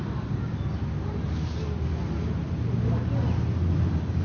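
Background noise in a pause between spoken sentences: a steady high-pitched whine with a low hum beneath it.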